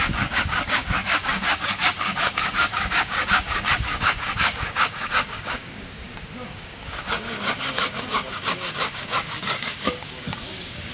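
Fast rhythmic scraping, about five or six strokes a second, like sawing or rasping. The strokes pause about five seconds in, then resume more faintly.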